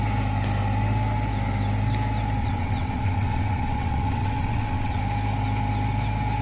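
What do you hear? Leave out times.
Compact tractor's diesel engine running steadily under load, driving a 30-blade rotavator that churns the soil, with a steady whine above the engine note.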